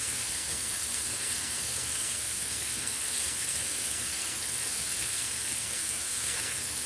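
Pork chops frying in oil in a deep pan, a steady sizzling hiss.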